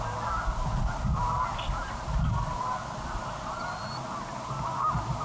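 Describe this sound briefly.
A large flock of birds calling without pause, many short overlapping calls, with low rumbles now and then.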